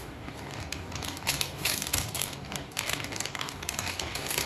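Irregular light taps, clicks and rustling of hands working potato-filled dough on a surface, over a faint steady low hum.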